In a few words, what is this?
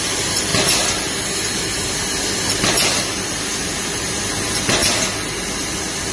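bag-making machine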